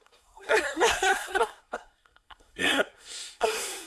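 Men laughing: a quick run of ha-ha laughs about a second in, then two breathy laughs falling in pitch near the end.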